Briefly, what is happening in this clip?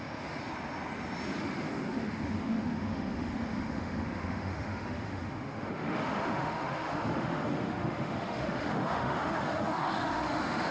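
Airbus A319's CFM56-5B turbofan engines spooling up to takeoff thrust.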